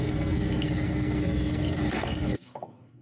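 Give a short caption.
Metal tools clinking and clicking on a car engine's cylinder head as it is unbolted.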